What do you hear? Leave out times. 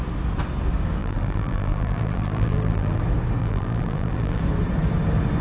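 Case IH Optum 340's 6.7-litre six-cylinder diesel engine running steadily with a low, even hum.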